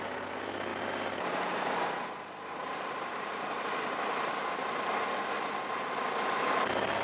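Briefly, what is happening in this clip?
Tatra 813 heavy truck driving, its air-cooled V12 diesel engine and running gear giving a steady rumbling noise.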